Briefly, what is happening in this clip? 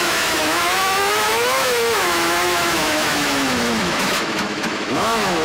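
Loud race car engine heard from inside the cockpit, revving hard and rising and falling in pitch over and over as the car accelerates, shifts and takes corners.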